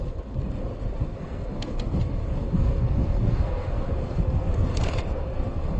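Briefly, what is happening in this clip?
Strong wind buffeting the microphone of a cyclist riding into a headwind, a constant low rumble with a faint steady hum underneath.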